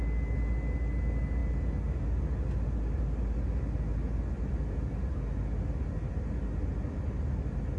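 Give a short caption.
Airbus A319 jet engine and airflow noise heard inside the cabin: a steady deep rumble and rush.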